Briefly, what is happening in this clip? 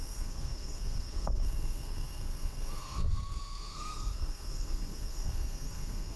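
Juvenile barred owl giving its whistle shriek.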